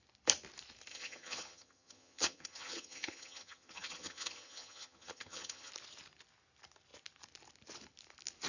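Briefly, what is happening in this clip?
Hands squeezing and poking glossy slime.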